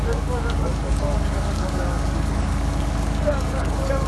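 An engine running steadily at idle, a constant low hum, with faint voices talking over it.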